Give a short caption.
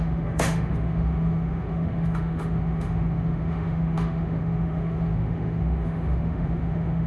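A steady low hum throughout, with scattered light clicks and knocks as cardboard packaging and a pistol-style CO2 launcher are handled on a desk.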